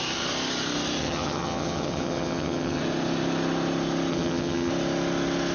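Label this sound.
car engine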